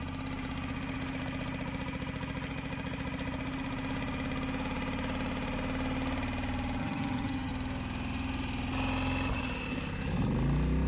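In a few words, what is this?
outboard motor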